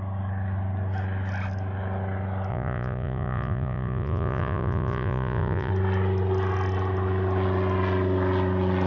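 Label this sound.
engine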